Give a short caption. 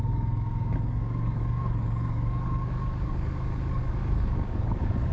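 Motor vehicle engine running steadily while on the move, a low hum with a thin high whine over it.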